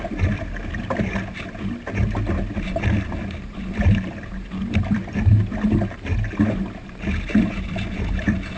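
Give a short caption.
Wind buffeting a GoPro's microphone on a landed cargo bundle, an uneven low rumble that rises and falls with the gusts.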